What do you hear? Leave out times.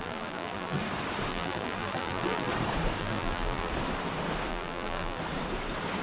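Sea swell washing and surging against the rocks below, with wind buffeting the microphone in low rumbles.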